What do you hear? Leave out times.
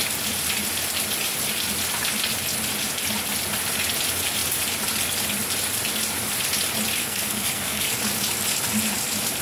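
Steady rain falling: an even hiss of drops at a constant level, with many small drop hits through it.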